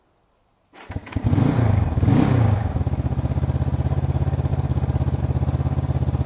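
1973 Honda CB450's twin-overhead-cam four-stroke vertical-twin engine starting from cold. It catches about a second in, is revved up twice, then settles into a steady, evenly pulsing idle.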